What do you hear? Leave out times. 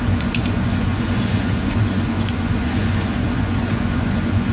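Steady low mechanical hum with a few faint, light clicks as a hex key works the brake-pad retaining pin bolt on a motorcycle front brake caliper.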